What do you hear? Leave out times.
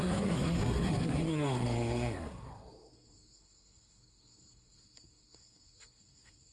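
DJI Phantom quadcopter's four rotors running with a steady high buzz.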